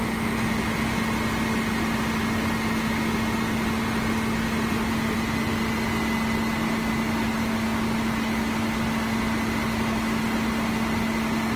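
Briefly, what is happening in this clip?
Fire engine running steadily while parked, its engine driving the pump that feeds the hose lines: a loud, even drone with a steady low hum and a fainter high whine.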